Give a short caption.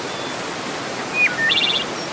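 Steady rush of river water pouring over a dam weir into rapids.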